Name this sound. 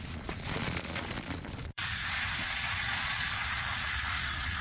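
hose spray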